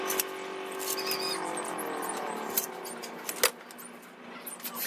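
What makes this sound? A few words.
cordless drill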